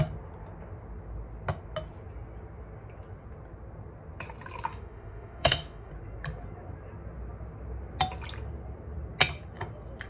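Metal ladle clinking against a glass pot, about eight sharp clinks spread out, with some soft liquid sounds as tremella soup is scooped and poured into a plastic cup.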